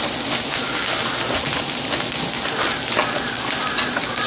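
Pork-belly fried rice crackling and sizzling on a hot electric grill plate, with scattered small sharp clicks.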